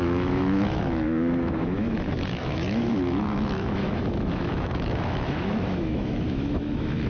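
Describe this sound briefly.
Motocross dirt bike engine heard from on board, repeatedly revving up and dropping back as the rider accelerates, shifts and rolls off through the turns.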